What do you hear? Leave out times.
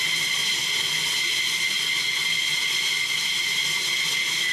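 F-15E Strike Eagle's twin jet engines idling steadily: a high-pitched turbine whine over a constant rush of exhaust noise.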